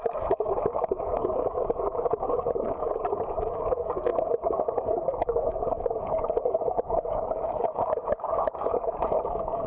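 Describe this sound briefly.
Water churning and bubbling from a swimmer's freestyle strokes, heard muffled through a submerged camera.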